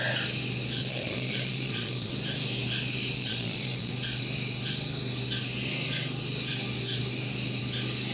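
Night insects, crickets, chirping: a steady high trill with a quieter chirp repeating about three times a second, over a low steady hum.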